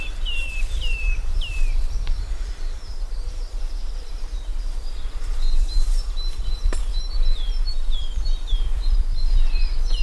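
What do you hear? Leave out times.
Wild birds singing: runs of short, falling whistled notes, several in a row, with other chirps around them, over a steady low rumble.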